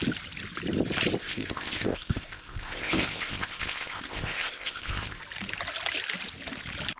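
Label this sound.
paddle strokes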